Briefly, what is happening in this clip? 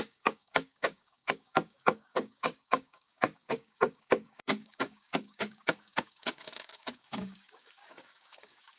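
Machete chopping green bamboo.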